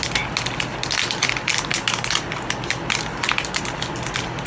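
Foil wrapper of a Pokémon card booster pack crinkling and crackling in the hands as it is worked at to tear it open: irregular sharp crinkles, several a second.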